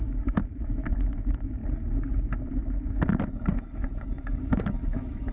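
Wind buffeting the camera's microphone as a bike is ridden fast over a rough dirt trail: a steady low rumble, broken by sharp clattering knocks from the bike going over bumps. The knocks come every second or so and bunch together a little past the middle.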